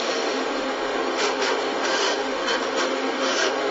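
Felt-tip marker pen writing on paper: a series of short, faint scratchy strokes from about one and a half seconds in, as the figures are written out.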